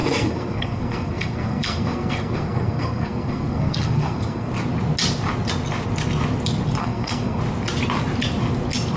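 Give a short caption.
A person eating cold noodles close to the microphone.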